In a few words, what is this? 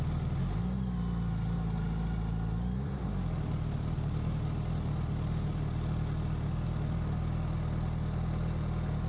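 motorcycle engine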